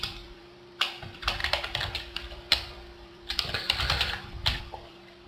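Computer keyboard being typed on: irregular bursts of key clicks with short pauses between them, over a faint steady hum.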